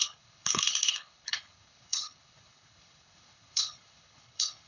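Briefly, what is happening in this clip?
Lineaeffe Vigor Power 6000 spinning reel clicking in rapid runs of small ratchet-like ticks as its spool and front drag are handled.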